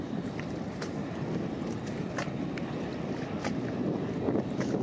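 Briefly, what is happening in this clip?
Axis A22 wakeboard boat running past at speed.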